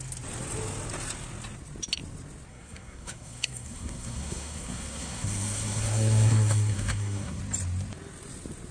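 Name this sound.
vehicle engine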